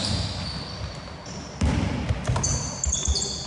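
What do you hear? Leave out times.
A basketball bouncing on a hardwood gym floor, with sharp thuds echoing in a large hall, and players' voices calling out.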